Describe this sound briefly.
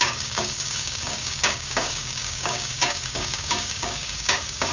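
Chopped onion and tomato sizzling in hot oil in a non-stick frying pan.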